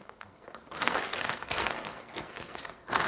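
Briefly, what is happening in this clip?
Plastic bag of frozen blueberries crinkling in several spells as it is handled and pulled open.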